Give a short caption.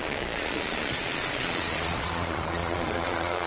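Miniature railway locomotive on a ridable-scale live steam track.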